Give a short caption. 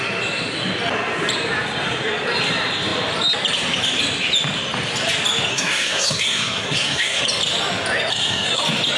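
Live gym sound of a basketball game echoing in a large hall: a basketball bouncing on a hardwood court, indistinct voices of players and spectators, and a few short sneaker squeaks.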